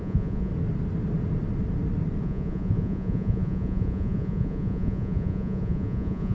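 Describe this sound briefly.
Steady low rumble of cabin noise inside a Boeing 787-9 Dreamliner with its engines running.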